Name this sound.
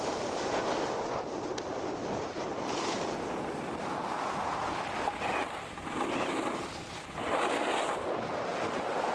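wind noise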